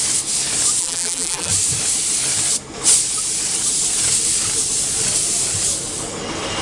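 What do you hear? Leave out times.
Compressed-air paint spray gun hissing steadily as it sprays a coat of red paint onto a motorcycle fuel tank, with a couple of brief breaks.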